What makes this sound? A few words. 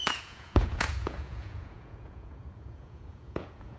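fireworks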